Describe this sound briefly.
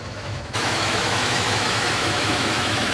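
OO-gauge model diesel locomotive and coaches running along the track: a steady whirr of the electric motor with the rattle of wheels on the rails.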